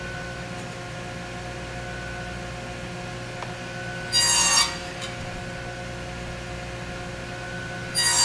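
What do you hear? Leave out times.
Craftsman 10-inch radial arm saw spinning up and running steadily.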